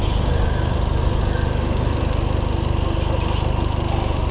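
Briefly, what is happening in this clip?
Steady low mechanical rumble, like an engine running.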